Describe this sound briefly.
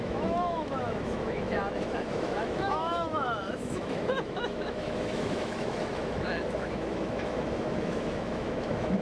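Boat engine running steadily with wind and choppy water against the hull.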